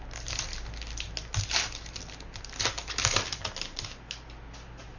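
Plastic wrapper of a baseball trading-card pack being torn open and crinkled by hand: irregular crackling rustles for about four seconds, loudest around two and three seconds in, then dying away.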